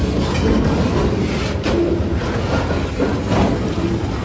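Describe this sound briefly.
Freight train of double-stack container well cars rolling past close by: a steady, loud rumble of steel wheels on rail, with a sharp click now and then.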